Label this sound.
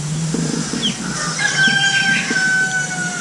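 rooster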